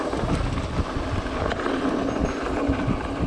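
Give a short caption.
Mountain bike rolling downhill over a dirt trail: tyre noise and scattered clicks and rattles from the bike, with a steady hum, while wind buffets the handlebar-mounted camera's microphone in gusts.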